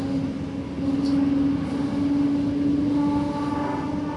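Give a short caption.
Electric train running along the track, heard from inside the driver's cab.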